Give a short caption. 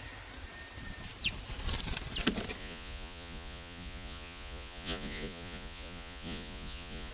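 Steady high-pitched insect chorus, crickets trilling continuously.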